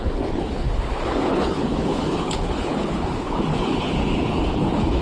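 Sea waves breaking and washing over the rocks in a steady rush of surf, with wind buffeting the microphone.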